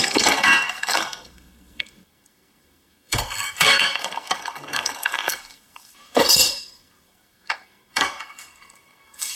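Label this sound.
kitchen utensils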